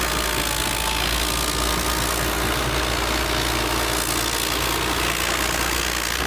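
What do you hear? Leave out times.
Crawler bulldozer's diesel engine running steadily as the dozer pushes soil and brush.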